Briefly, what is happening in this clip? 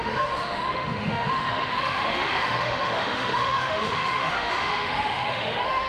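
Basketball being dribbled and bounced on a gym's hardwood court, with indistinct voices of players and spectators echoing in the large hall.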